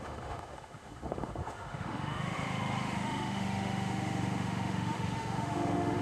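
Motorcycle engine that comes in about one and a half seconds in and runs steadily, after a short stretch of gusty wind rumble on the microphone.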